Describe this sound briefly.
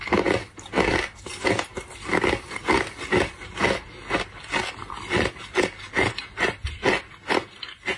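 Hard clear ice being bitten and chewed.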